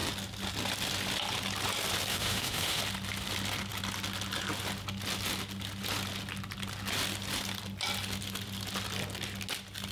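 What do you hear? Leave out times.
Thin clear plastic bag crinkling and rustling as it is pulled open and worked off the monitor's round metal stand base.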